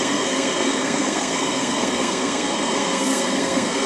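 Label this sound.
fan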